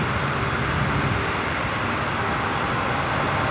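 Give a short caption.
SU42 diesel locomotive's engine running as it pulls away with a passenger train, heard from a distance as a low, uneven drone under a steady hiss.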